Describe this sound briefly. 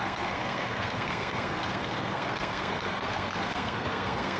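O-gauge model train running along the layout track, heard close up from on board: a steady motor hum and rolling noise with many light clicks.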